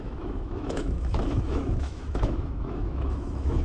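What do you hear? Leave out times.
Wind rumbling on an action camera's microphone as a mountain bike rides along, with tyre noise on the pavement. Irregular sharp knocks and rattles come from the bike over bumps, about eight through the stretch.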